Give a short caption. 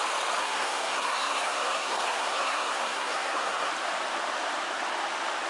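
Shallow creek running over rocks: steady rushing and rippling water.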